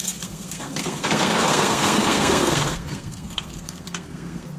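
Lit charcoal poured out of a chimney starter into an aluminium foil pan: a rush of clattering, crackling coals lasting about two seconds, starting a little over a second in. A few light ticks follow.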